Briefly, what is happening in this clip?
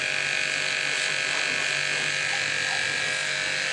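High-pressure washer running steadily: the pump motor hums under the hiss of the water jet spraying a stripped motorcycle frame and engine.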